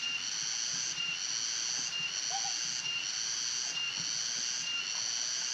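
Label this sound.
stream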